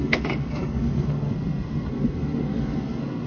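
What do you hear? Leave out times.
A steady low rumble of storm ambience.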